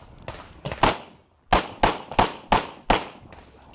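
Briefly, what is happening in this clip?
Rapid pistol fire from a 9mm major Open-division race pistol: fast pairs and strings of shots, with short pauses between strings while the shooter moves to the next targets.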